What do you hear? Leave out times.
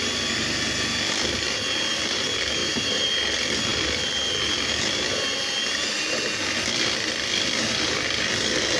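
Electric hand mixer running steadily, its beaters whisking cake batter in a stainless steel bowl to a soft consistency.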